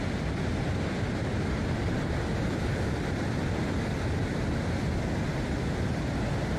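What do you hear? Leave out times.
Sea surf washing steadily against a rocky shore, a continuous rush of waves with no single loud breaker standing out.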